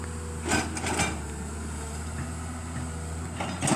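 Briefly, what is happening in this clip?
Komatsu hydraulic excavator's diesel engine running steadily as the bucket digs at a tree's base.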